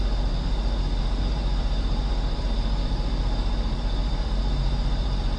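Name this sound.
boat engine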